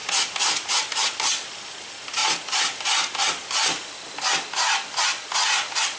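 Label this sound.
chalk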